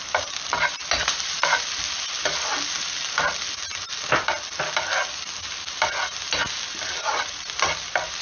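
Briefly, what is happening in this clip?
Sliced onion sizzling in oil in a non-stick frying pan, stirred with a spatula that clicks and scrapes against the pan.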